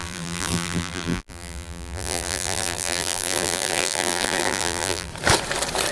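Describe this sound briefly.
Dry, brittle curled shavings crushed with a wooden pestle in a plastic tub, giving a dense crackling crunch in repeated bunches.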